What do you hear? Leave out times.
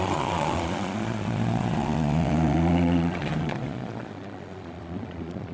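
Corvette V8 running as the car pulls out.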